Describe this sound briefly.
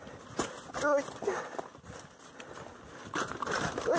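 Lowered bicycle rattling over a rough dirt trail, with irregular sharp knocks as its low frame strikes the ground and roots.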